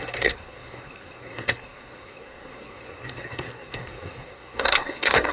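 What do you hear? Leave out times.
Sharp metallic clicks and clinks of metal objects being handled: a few scattered ones.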